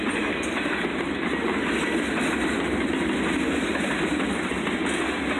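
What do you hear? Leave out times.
Freight train cars rolling past a grade crossing: a steady loud rumble with the clickety-clack of wheels over the rail joints.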